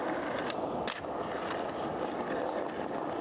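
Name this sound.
skateboard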